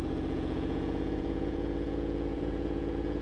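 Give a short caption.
Motorcycle engine running at a steady speed.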